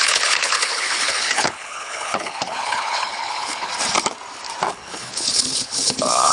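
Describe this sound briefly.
Model railway locomotive running past close to a track-level microphone.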